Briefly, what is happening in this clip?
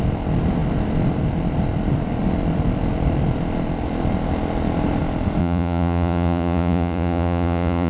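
TaoTao TBR7 motorcycle engine pulling away.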